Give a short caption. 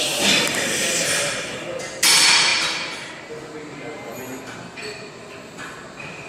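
A man's forceful, hissing exhales and strained breathing through gritted teeth, repeated irregularly across a heavy set of presses on a plate-loaded incline chest press machine. Occasional metallic clinks and thuds come from the machine and its iron weight plates.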